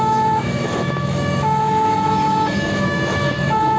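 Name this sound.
siren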